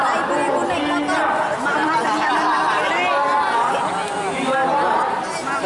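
A crowd of students talking at once, many voices overlapping in steady chatter.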